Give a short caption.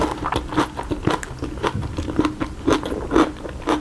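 Close-miked eating of spicy raw shrimp: steady chewing and crunching, with crackles as the shells are pulled apart by hand.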